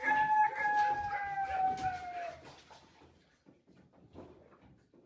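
A rooster crowing: one long call, held and slowly falling in pitch, ending about two and a half seconds in.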